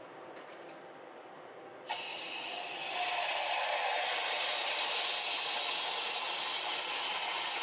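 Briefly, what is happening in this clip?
Water running from an open valve on a bare wall pipe into a plastic container.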